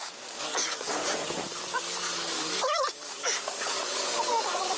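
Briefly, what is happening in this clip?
Men grunting and calling out in short bursts of effort as they push and pull a heavy adventure motorbike up a steep wet rock step.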